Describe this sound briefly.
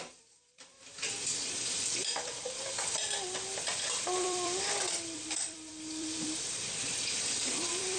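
Dishes and cutlery clattering and knocking at a kitchen sink.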